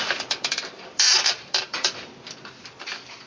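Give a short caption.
Leafy tree branches rustling and scraping as a person handles them, with scattered sharp clicks and knocks.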